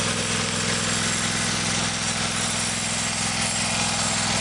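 Riding lawn mower's small engine running steadily at low speed as the mower drives slowly past close by.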